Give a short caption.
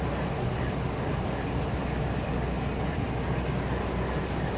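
High-speed rotogravure printing machine running: a steady, even mechanical noise of rollers and drives with the film web moving through, with a thin constant high whine over it.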